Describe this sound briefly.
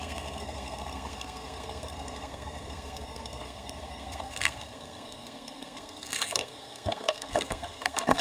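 Water heard underwater.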